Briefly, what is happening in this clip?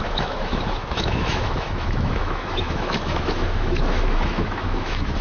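Wind buffeting the camera microphone and water slapping against a kayak hull, a steady rumble and splashy hiss with scattered knocks and clicks.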